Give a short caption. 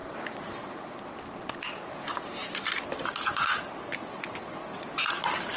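Handling sounds of hard plastic: scattered sharp clicks and light scrapes, in clusters with quiet gaps, as a USB cable is uncoiled and its connector fitted into the TP-Link TL-WN7200ND USB wireless adapter.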